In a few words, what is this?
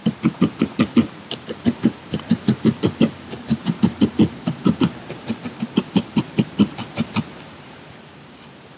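felting needle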